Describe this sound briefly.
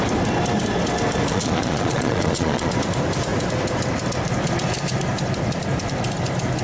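A freight train passing close by: two end-cab diesel switcher locomotives running as they move a cut of covered hoppers. The engines' low steady drone sits under a constant clatter and clicking of steel wheels on the rails.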